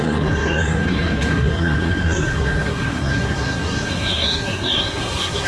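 Birds calling with short, quick chirps over a low steady drone and a thin high steady tone that stops about five seconds in.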